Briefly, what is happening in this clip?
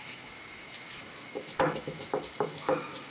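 A stone roller knocking on a flat wet grinding stone as fresh green peppercorns are crushed.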